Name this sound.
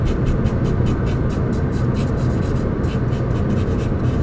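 charcoal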